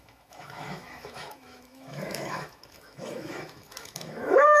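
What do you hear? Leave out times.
Two dogs, a Bernese mountain dog and a beagle, play-growling during a tug-of-war over a toy.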